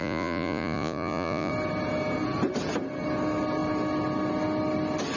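Putzmeister 49-5 concrete pump's engine and hydraulic system running, a steady drone with a whining tone. A short hissing clunk comes about two and a half seconds in and another near the end.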